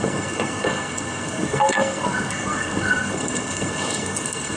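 Carrot omelette sizzling in oil in a non-stick frying pan, with a light knock and then a sharp metal clink of the spatula against the pan about two seconds in.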